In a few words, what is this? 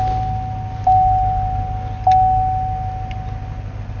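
truck dashboard chime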